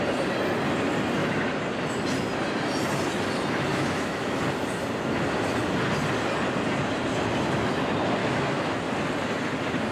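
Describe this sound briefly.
Freight cars loaded with highway trailers rolling past close by at speed: a steady rumble of steel wheels on rail, with scattered clicks as the wheels cross the rail joints.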